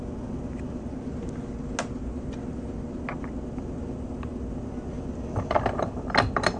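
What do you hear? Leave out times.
Scattered sharp clicks and clatters of a steel coin ring reduction die and its plastic punch being handled and taken apart.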